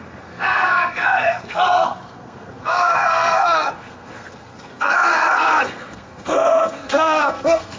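A person's high-pitched wordless cries, about eight of them, short and longer, several sliding down in pitch at the end.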